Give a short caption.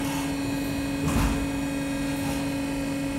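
Steady electrical hum.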